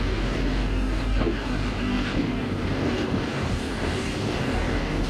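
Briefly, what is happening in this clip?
Diesel freight locomotives approaching and passing close by, engines running.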